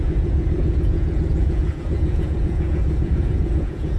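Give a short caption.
An engine running steadily at constant speed, a low even hum with a few brief dips in level.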